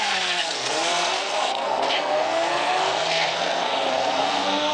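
A Mustang GT's V8 and a turbocharged Nissan 240SX launching side by side on a drag strip and accelerating hard under full throttle. The engine pitch climbs, drops once about half a second in at a gear change, then climbs steadily again.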